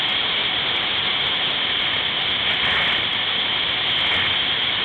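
Yamaha Apex snowmobile's four-stroke engine running steadily at speed along a trail, mixed with a loud, even rush of wind over the microphone.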